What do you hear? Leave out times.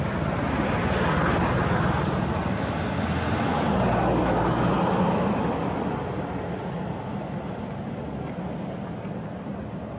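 Road traffic.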